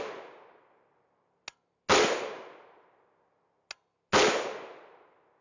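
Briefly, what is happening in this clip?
A 7.5-inch-barrelled AR-15 firing 5.56 NATO M193 55-grain FMJ rounds.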